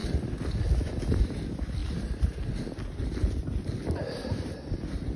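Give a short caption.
Footsteps crunching through snow, with wind noise on the microphone.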